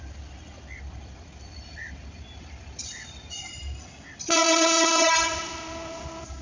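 Diesel locomotive horn sounding one long blast about four and a half seconds in, loud for about a second and then trailing off, over the low rumble of the slowly approaching train.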